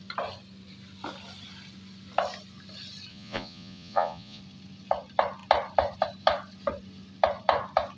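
Wooden spoon stirring and scraping spiced radish bhujiya in a non-stick pot. It starts with a few scattered strokes, then from the middle on comes a quick run of strokes, several a second.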